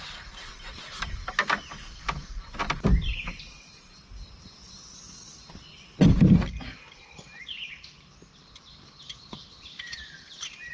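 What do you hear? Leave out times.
Wooden wall frame knocking and thumping as it is raised and set against the framing.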